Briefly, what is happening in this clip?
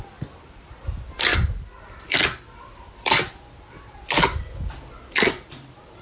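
Fingers pressing into thick slime, squishing it and popping trapped air pockets.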